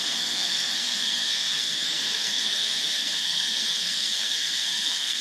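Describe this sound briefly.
Insects droning steadily in one unbroken, high-pitched chorus.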